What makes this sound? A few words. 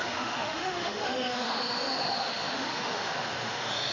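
crowd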